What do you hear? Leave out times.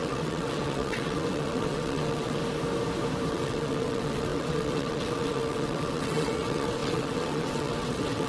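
Spindle shaper with a power feeder running steadily, a constant hum with the cutter grooving oak flooring boards as they are fed through.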